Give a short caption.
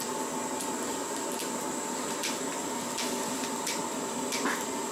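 A steady mechanical drone from a motor or blower, holding two constant tones, one middling and one high, with scattered sharp clicks and cracks as kitchen scissors cut through a raw lobster's shell and the pieces are handled.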